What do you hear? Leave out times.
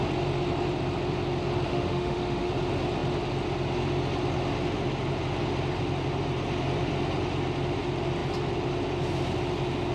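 Rail grinder's diesel engines running steadily at idle: a loud, even drone with a constant hum.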